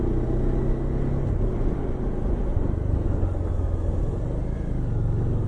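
Motorcycle engine running steadily at low road speed, heard from the rider's seat.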